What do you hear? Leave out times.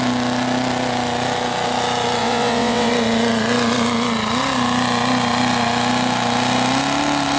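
GMC pickup's Duramax V8 turbodiesel held at high revs under full load, pulling a truck-pull sled. The engine note stays steady and high.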